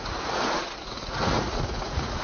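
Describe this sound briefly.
Skis sliding and scraping over groomed snow during a run, with wind noise on the helmet microphone.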